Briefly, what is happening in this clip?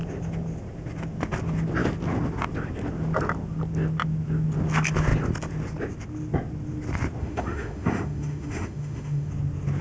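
Scattered small clicks and scrapes of a hand-held metal caliper being handled and set against a bumper-mounted outlet while taking measurements. A faint low hum comes and goes underneath.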